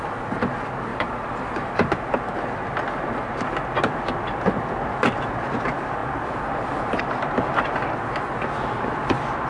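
Hands fitting a rubber mat and handling plastic parts in a Tesla centre console: scattered light clicks and taps, with one sharper click about five seconds in, over a steady low hiss.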